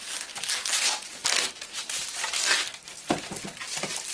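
Plastic bag crinkling and rustling, with polystyrene foam packing being handled, as a heavy spindle motor is lifted out of its wrapping. A sharp knock about three seconds in.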